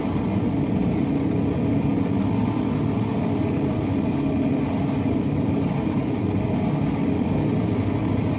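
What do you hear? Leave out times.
Electric guitar run through two chains of effects pedals, producing a loud, dense, steady drone of processed noise.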